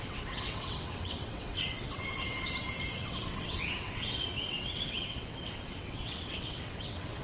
種瓜路, 桃米里, Puli Township - Birds sound
Birds called, Birds singing
Zoom H2n MS+XY
6 May 2016, 06:55